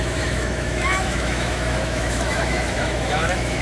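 A steady low mechanical hum, with the faint chatter of people around.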